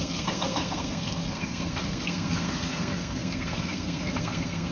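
Katla fish heads frying in hot oil in a pan: a steady sizzle with many small crackles and spatters.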